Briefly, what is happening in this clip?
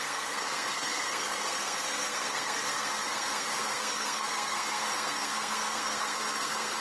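Countertop blender motor running steadily, churning a thick, chunky mix of food and soda.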